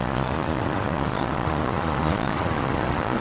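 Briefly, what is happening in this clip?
Jet engines of a taxiing airliner at low power.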